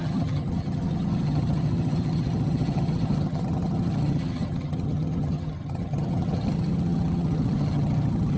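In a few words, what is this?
motorcycle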